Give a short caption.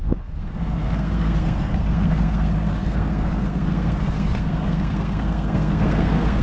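Outboard motor of a bass boat running steadily underway, with wind and water rushing past.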